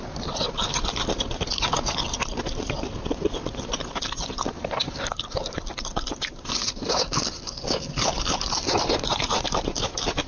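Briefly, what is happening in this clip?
Close-miked eating of sauce-coated fried skewers.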